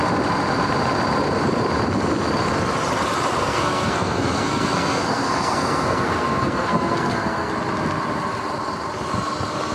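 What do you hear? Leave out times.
Electric bike's motor and drivetrain whining over a steady hiss of tyres on wet road while riding.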